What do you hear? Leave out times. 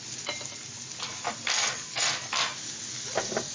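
A whisk stirring and scraping water around a hot stainless-steel frying pan in irregular strokes, with a faint sizzle: deglazing that lifts the browned cooking residue off the pan.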